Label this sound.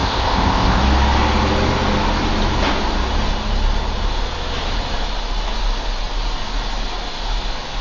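traffic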